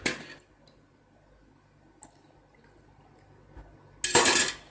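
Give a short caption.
Wooden pestle grinding and knocking in a mortar, working a wet almond-and-spice paste, with irregular scrapes and knocks.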